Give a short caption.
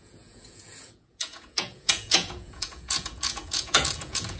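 Ratchet wrench clicking in quick runs as the flange bolts of a new boiler circulator pump are tightened.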